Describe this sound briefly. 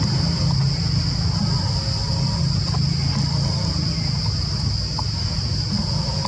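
Forest ambience: a steady, high-pitched insect drone, with a low rumble underneath and a few faint clicks.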